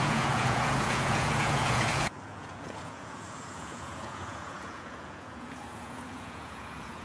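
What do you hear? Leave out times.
A late-1950s Chevrolet pickup's engine running as the truck drives off.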